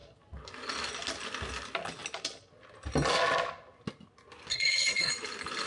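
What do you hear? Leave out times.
Honey roasted peanuts scooped with a stainless steel measuring cup and poured into an empty plastic blender jar: long stretches of dry rattling as the cup is filled.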